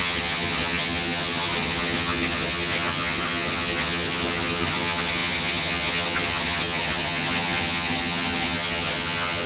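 Steady rush of splashing water from a city-centre fountain water feature.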